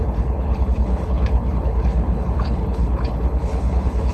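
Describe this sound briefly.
Steady low rumble of a car's interior, with a faint hum and a few scattered soft clicks.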